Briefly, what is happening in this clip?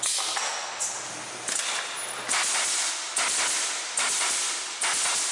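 Pneumatic Bostitch coil nailers on an automated pallet nailing machine firing in quick succession, about a dozen shots, each a sharp crack that trails off in a short hiss, over a steady machine hum.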